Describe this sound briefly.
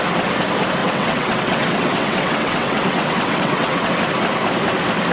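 A mineral shaking table running: a steady rush of wash water flowing over the deck, mixed with the machine's mechanical running noise.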